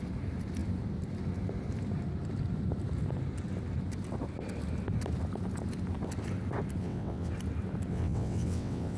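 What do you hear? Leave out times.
Footsteps and phone-handling noise as someone walks across gym mats and carpet: scattered light taps and clicks over a low steady room hum.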